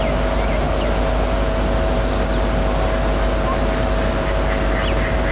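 Steady hum of an approaching Medha EMU local train, with a few short bird chirps over it; the loudest chirp is a falling call right at the start.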